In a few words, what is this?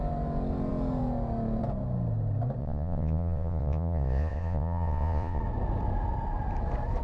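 car engine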